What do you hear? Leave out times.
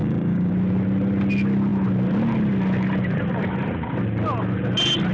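Quad bike (ATV) engine held at high revs under load as its tyres spin in deep mud.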